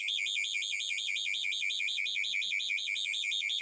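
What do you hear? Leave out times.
Micromark burglar alarm siren going off, very loud: a high-pitched, rapidly pulsing warble.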